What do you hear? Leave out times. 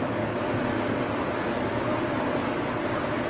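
A large fan or blower running steadily: an even rushing whir with a steady hum in it, unchanged throughout.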